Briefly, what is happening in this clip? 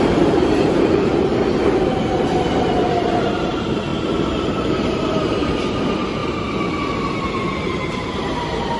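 R160B subway train running into the station and slowing to a stop.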